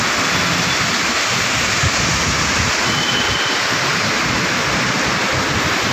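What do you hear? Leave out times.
Heavy rain pouring steadily, with tyres hissing through standing water as cars and auto-rickshaws drive along a flooded road.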